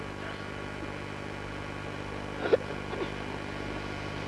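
Steady electrical hum and tape hiss of an old camcorder recording. About two seconds in comes one short, faint call, followed by a weaker one.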